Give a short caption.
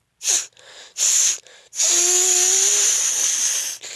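A child making loud, wheezy hissing breath noises through bared teeth right at the microphone. There are three short bursts.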